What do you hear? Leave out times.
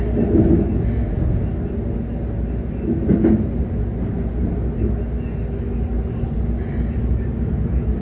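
Keikyu 600 series electric train heard from inside the passenger car while running: a steady rumbling hum with a whine slowly falling in pitch as the train slows, and a few knocks from the wheels over rail joints.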